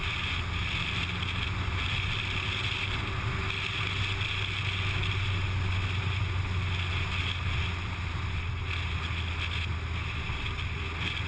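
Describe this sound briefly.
A car driving steadily along an open road: a constant rush of wind and tyre noise over a low engine drone.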